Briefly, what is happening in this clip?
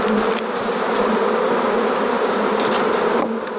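Honey bees buzzing in a steady, dense hum around an open nuc box as its frames are lifted out. A few sharp knocks of the wooden frames and metal hive tool stand out.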